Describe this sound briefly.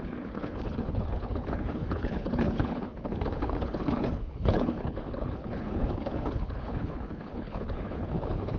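Full-suspension mountain bike, a Fezzari La Sal Peak, riding over a rocky dirt and slickrock trail. It makes a continuous rough rumble of tyres on rock, broken by many small clatters.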